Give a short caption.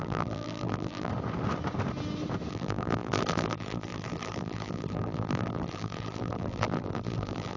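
Passenger train running at speed, heard from an open coach doorway: a steady rumble of wheels on rails with wind buffeting the microphone, a thin steady whine, and scattered sharp clicks.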